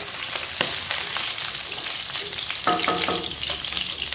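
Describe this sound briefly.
Ginger and sliced onion frying in hot oil in a wok.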